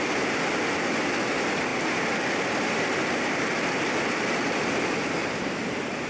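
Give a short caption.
Steady rushing noise of a mudflow: a torrent of muddy water and stones pouring down the valley.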